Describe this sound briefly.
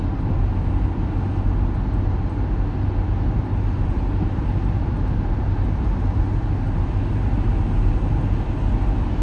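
Steady road noise heard inside a car cruising at highway speed on wet pavement: a constant low rumble with tyre hiss.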